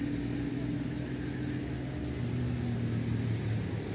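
A motor vehicle engine running steadily with a low hum, its pitch dropping slightly about halfway through.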